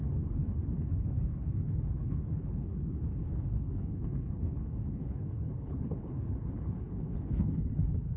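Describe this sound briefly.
Cabin noise of a Boeing 737-900ER landing, a steady rush of airflow and engine sound.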